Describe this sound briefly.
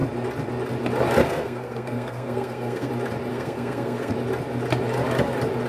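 Electric domestic sewing machine running steadily, stitching through denim: a motor hum under a fast, even needle rhythm.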